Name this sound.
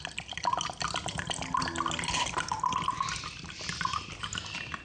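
pouring milk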